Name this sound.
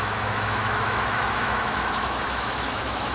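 diesel locomotive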